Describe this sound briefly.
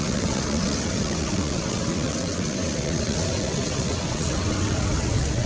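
Voices over a steady, low motor-like hum.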